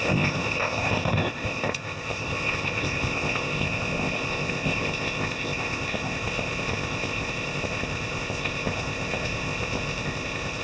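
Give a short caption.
Small electric pump running with a steady hum, feeding water through a tube over the gills of a fish held for surgery.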